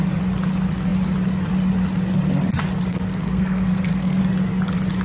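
Beaten egg mixture pouring from a glass bowl into a foil pan, a soft liquid splashing and dripping, over a steady low background hum. A single sharp click sounds about two and a half seconds in.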